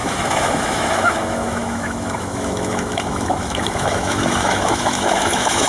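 Lake water sloshing and splashing around a golden retriever wading chest-deep, with the splashes picking up about four and a half seconds in.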